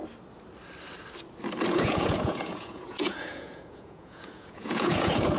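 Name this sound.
lawnmower engine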